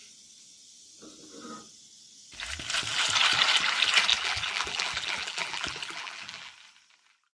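Water poured from a glass bottle onto dried chickpeas in a bowl: a steady gushing pour that starts about two seconds in and tapers off near the end.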